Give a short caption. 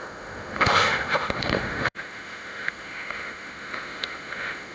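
Steady rushing of wind and sea on the microphone.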